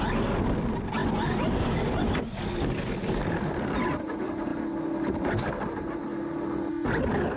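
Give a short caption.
Traxxas X-Maxx 8S brushless RC monster truck heard from an on-board camera: wind and tyre rumble with sharp knocks from bumps.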